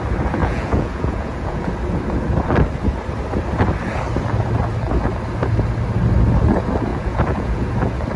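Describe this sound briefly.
1956 Ford Thunderbird's V8 under way, with wind and road noise throughout.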